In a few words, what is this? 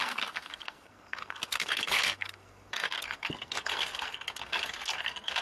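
snail shells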